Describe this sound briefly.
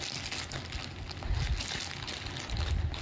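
Plastic courier mailer bag crinkling as hands grip, press and tug at it, with irregular crackles throughout.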